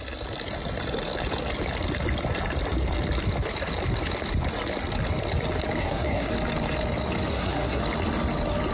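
Water running steadily from a cast-iron street drinking fountain's spout and splashing onto a metal drain grate. A few dull thumps come about two and a half to four and a half seconds in.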